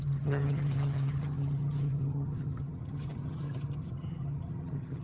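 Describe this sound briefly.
Motorboat engine on the river running with a steady low drone.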